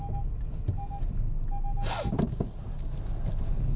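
Steady low rumble inside a car cabin, with a rapidly pulsing beep heard twice and a short rustling whoosh about two seconds in.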